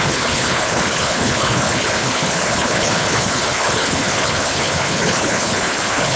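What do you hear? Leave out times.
Waterfall pouring down a rock face and splashing onto boulders and into a pool.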